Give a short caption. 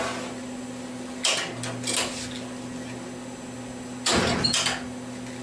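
Ceiling-mounted x-ray tube being moved by hand into line with the Bucky: several mechanical clicks and clunks from its mount.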